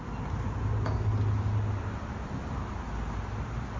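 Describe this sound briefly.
Metal lever handle and latch of a glass French patio door clicking a few times as the door is opened.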